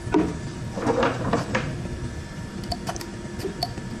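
One sharp click about a third of a second in, then about a second of rustling and small clicks, and a few faint ticks later: hands handling and picking at a 3D-printed plastic part.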